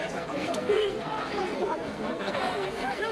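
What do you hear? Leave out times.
Many overlapping voices in indistinct chatter and calls, with no clear words, from rugby players at a scrum and spectators along the sideline.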